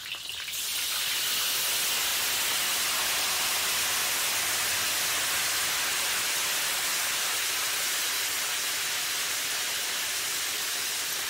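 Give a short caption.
Hot oil in a wok sizzling loudly as soy sauce and rice wine are poured in around a browned whole chicken.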